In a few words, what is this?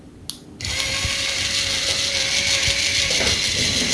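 linear actuator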